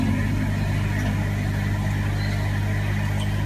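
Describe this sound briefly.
Steady low electrical hum of running aquarium equipment, one low droning tone with a few fainter higher tones over it and a light hiss, unchanging throughout.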